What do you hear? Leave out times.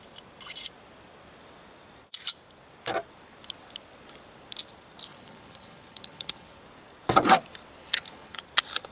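Irregular small metallic clicks and scrapes of Glock 17 slide parts being handled and fitted back together by hand.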